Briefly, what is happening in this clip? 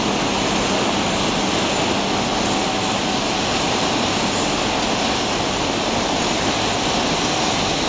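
Steady, loud din of cement-plant machinery: a dense clatter of metal on metal over a low hum.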